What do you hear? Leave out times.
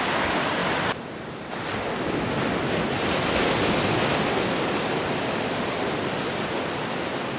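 Ocean surf breaking and washing up on a sandy beach: a steady rush of waves.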